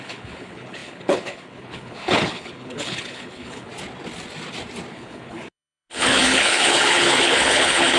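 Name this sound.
power drill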